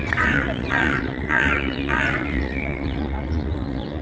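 Crow cawing four times in quick succession, harsh rasping calls about half a second apart, over a steady low background hum.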